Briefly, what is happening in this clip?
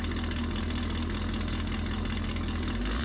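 2018 Camaro ZL1's supercharged 6.2-litre LT4 V8, running through Kooks headers and a non-standard exhaust, held at steady high revs and very loud at the tailpipes.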